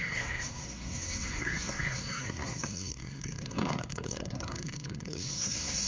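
Spinning reel's drag giving a short, rapid burst of clicks about three and a half seconds in, as a hooked bass pulls line against the bent rod.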